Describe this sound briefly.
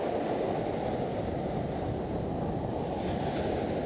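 Strong wind buffeting the microphone in a steady loud noise, over waves breaking and washing up the beach.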